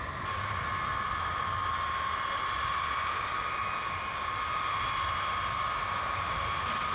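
B-52H Stratofortress's eight TF33 turbofan engines at taxi power: a steady high whine over a rushing hiss, which grows a little louder about half a second in.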